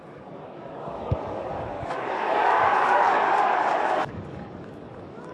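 Football stadium crowd noise that swells into a loud roar for about two seconds, then cuts off abruptly.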